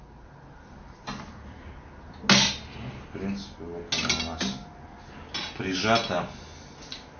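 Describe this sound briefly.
Irregular clicks, taps and knocks of hard plastic and metal as a clamp is set against the table-saw blade and the miter gauge is shifted on the saw table.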